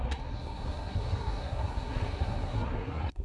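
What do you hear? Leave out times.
Diesel locomotive running loudly and steadily, with a heavy low rumble.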